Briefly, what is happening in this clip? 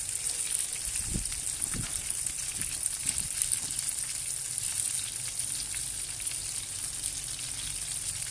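A chunk of fish frying in hot oil in a nonstick frying pan, with a steady, even sizzle.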